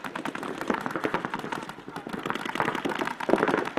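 Paintball markers firing rapid strings of shots, many pops a second without a break.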